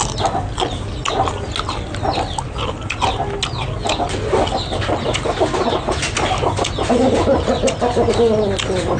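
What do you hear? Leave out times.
Chickens clucking, with a few longer calls, over close crunching and chewing of raw crisp vegetables such as winged beans.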